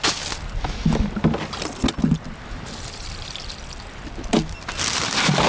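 A plastic cooler being handled as a fish is put in: several sharp knocks and clunks of the lid and the fish against the plastic. About a second of loud rushing, pouring noise comes near the end.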